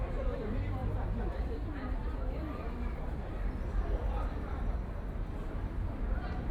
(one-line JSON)
{"title": "Yishan Road Station, Xuhui District - walking in the station", "date": "2013-11-23 15:10:00", "description": "walking in the station, Binaural recording, Zoom H6+ Soundman OKM II", "latitude": "31.19", "longitude": "121.42", "altitude": "9", "timezone": "Asia/Shanghai"}